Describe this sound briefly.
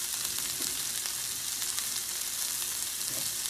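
Sliced beef hot links frying in oil in a cast iron skillet: a steady sizzle with scattered pops and crackles.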